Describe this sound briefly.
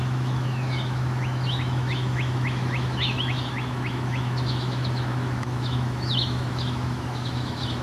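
Several songbirds chirping and singing: short high chirps throughout, with a few runs of quick, falling notes. A steady low hum runs underneath.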